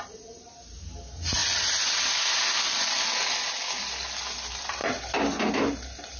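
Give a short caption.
Hot tempering oil with mustard seeds, urad dal and curry leaves poured into idli batter.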